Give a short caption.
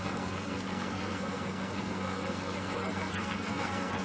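Electric mochi-pounding machine running, its motor humming steadily with a low tone as the paddle turns and kneads a mass of steamed glutinous rice into mochi.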